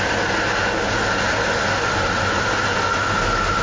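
A long, slow breath, heard as a steady soft hiss lasting the whole few seconds. It is the breathing of a seated costal-breathing exercise done with the core held engaged.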